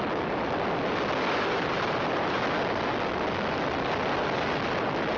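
Steady loud rush of wind on the microphone of a camera riding on a moving motorbike, mixed with the bike's engine and road noise.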